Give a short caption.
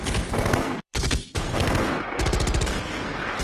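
Automatic machine-gun fire.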